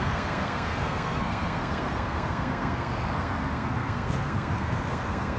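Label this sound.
boat engine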